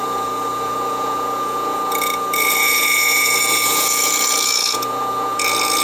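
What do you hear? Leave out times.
Old cast-iron bench grinder reaching full speed and running with a steady whine.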